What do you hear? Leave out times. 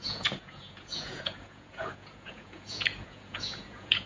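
Close-miked mouth sounds of a person chewing food.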